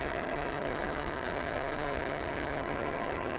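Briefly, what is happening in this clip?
Hand-held gas torch burning with a steady rushing hiss as its blue flame heats the pipe of a DIY used-oil heater, warming the cold oil burner so it will light properly.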